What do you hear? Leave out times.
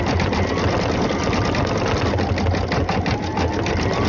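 Computerized embroidery machine stitching a design into felt: the needle runs rapidly while the motor whine rises and falls in pitch as it speeds up and slows.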